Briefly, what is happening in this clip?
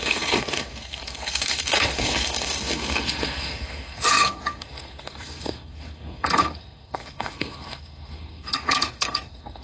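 Plastic food packaging (film wrapping around a plastic tray) being torn open and crinkled by hand. The rustling is irregular, with a few sharp, louder crackles or knocks among it.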